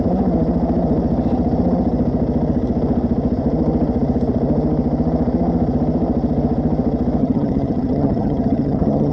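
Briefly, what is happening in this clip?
Suzuki DR-Z400S single-cylinder four-stroke engine running at a steady pitch while the motorcycle is ridden.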